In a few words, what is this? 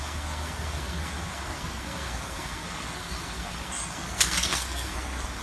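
clicks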